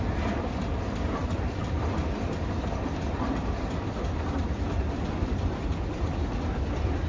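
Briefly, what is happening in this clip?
Steel tracks of vintage crawler tractors clanking steadily as they roll past, over a low, constant engine rumble.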